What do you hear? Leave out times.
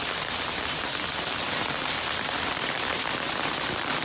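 Heavy rain pouring down and pattering on the ground and roofs.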